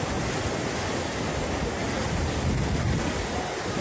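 Muddy floodwater rushing and churning along a river in flood: a steady rush of water, swelling briefly and louder in the low range about two and a half seconds in.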